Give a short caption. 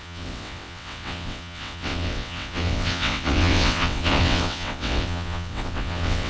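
Rain pattering, with a mountain bike rattling and knocking down wet stone stairs.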